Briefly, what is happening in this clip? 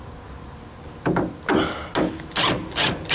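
Light metal clicks and taps as lock nuts and flat washers are handled and threaded onto the grille's studs.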